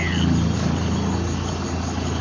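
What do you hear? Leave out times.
A small boat's motor runs with a steady low hum.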